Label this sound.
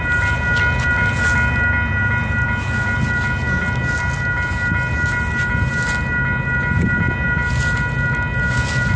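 train horn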